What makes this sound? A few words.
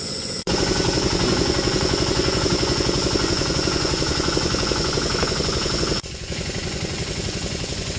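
insects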